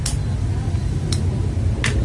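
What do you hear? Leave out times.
Gateron CAP Milky Yellow V2 mechanical switches being handled on a hot-swap keyboard: sharp plastic clicks, about eight at irregular intervals, over a steady low rumble.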